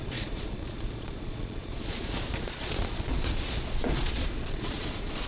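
Rustling of a hand stroking a dog's fur and the blanket under him, with scratchy handling noise on the camera's microphone and one louder knock about four seconds in.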